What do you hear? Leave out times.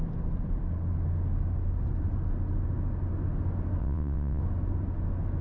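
Car driving on the road: a steady low engine and road rumble.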